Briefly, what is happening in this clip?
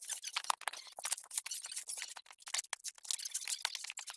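Coconut husks being torn off by hand on a husking stake: dry fibrous ripping and crackling, many small scratchy snaps close together.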